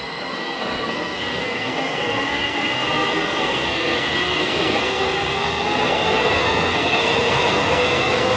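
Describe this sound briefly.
A Tokyo Metro 16000 series electric train pulling out of a station and accelerating. The motors' whine rises steadily in pitch over the rumble of the wheels on the rails.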